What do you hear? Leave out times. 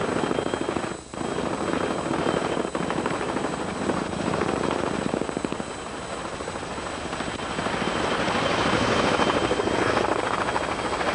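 Helicopter's rotor and engine running steadily and close.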